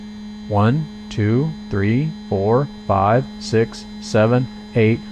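Stepper motor on a bench-test linear stage running a slow 10-inch-per-minute feed move: a steady hum with fainter high tones above it.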